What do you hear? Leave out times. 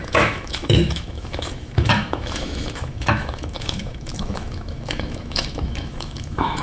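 Cutlery clinking and scraping against plates as masala noodles are eaten, in irregular clinks and scrapes.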